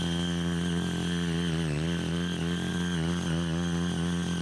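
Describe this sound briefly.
Small 5 HP engine of a CY80 walk-behind cultivator running at high revs while its tilling blade churns through weeds and soil, the note wavering with the load.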